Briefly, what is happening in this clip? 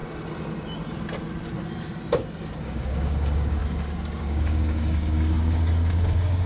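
Big diesel tractor engines pulling ploughs under load.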